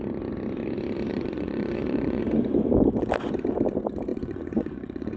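Engine of a large RC Piper PA-18 model aircraft running steadily on the ground, with a few louder knocks about three seconds in and near the end.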